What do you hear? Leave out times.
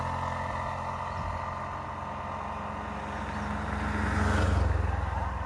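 Road vehicles passing close by, one after another.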